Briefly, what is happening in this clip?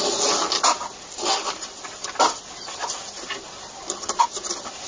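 Light workbench handling of leather and tools on a wooden board.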